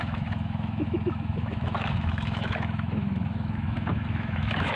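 An engine aboard a wooden outrigger fishing boat running at a steady drone, with water sloshing and splashing against the hull and outriggers, a louder splash of water near the end.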